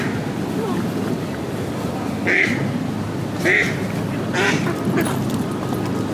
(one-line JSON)
{"title": "Oxford, Oxfordshire, Reino Unido - Upper Fisher Row", "date": "2014-08-14 13:00:00", "latitude": "51.75", "longitude": "-1.27", "altitude": "61", "timezone": "Europe/London"}